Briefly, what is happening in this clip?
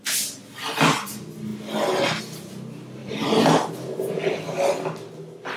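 Large sheets of paper being handled and folded on a tabletop.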